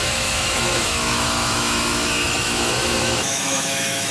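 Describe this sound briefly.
A 36-volt cordless battery pressure washer running steadily, its pump motor humming under the hiss of the water jet spraying through the fins of a window air conditioner's condenser coil.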